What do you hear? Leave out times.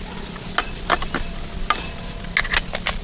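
Objects being handled.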